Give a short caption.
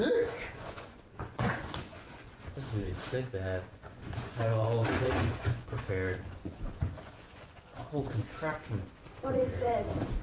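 Indistinct talking in a small room, broken by a few sharp knocks and rustles as a large cardboard box is handled and opened.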